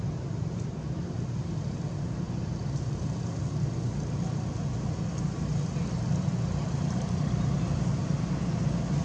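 Steady low rumble with a hiss over it, growing slightly louder near the end.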